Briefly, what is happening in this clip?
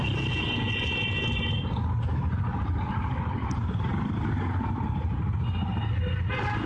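Vehicle horns honking in slow traffic.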